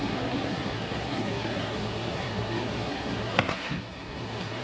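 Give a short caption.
Steady mechanical hum and hiss of a working auto shop.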